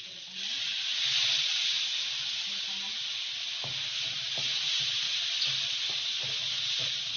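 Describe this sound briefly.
Diced fish cake and hot dog sizzling in hot oil in a wok as they are stir-fried, with a spatula scraping and tapping against the wok now and then.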